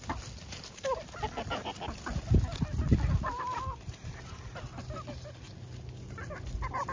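Chickens clucking with short, scattered calls, and a wavering trill about three and a half seconds in. A couple of dull low thumps come between two and three seconds in.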